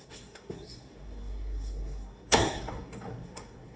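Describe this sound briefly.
Workshop handling noise from motorcycle fork work: three sharp knocks of parts or tools being handled and set down, the first two loudest, with a faint low hum before the first.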